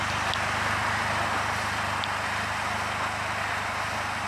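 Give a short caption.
Polaris Slingshot SL's 2.4-litre four-cylinder engine idling steadily, with a few sharp clicks.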